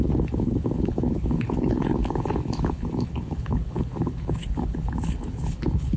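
Young kittens purring faintly while they suckle on a person's fingers, with small soft sucking clicks throughout.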